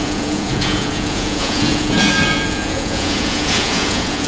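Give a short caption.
LPG cylinder submerged arc welding machine and shop machinery running: a steady hum under a dense crackle of metallic clicks and clanks.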